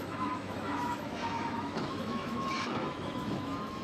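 Busy railway station concourse ambience: a general hubbub with a steady high-pitched whine running through and a few brief knocks.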